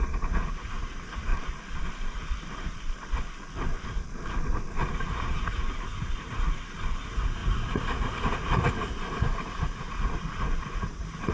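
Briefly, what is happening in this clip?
Wind rumbling unevenly on an open-air microphone.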